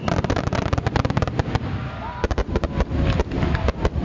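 Finale barrage of aerial fireworks: dozens of shells bursting in rapid succession, loud cracks and booms overlapping into a near-continuous rumble that breaks out suddenly at the start.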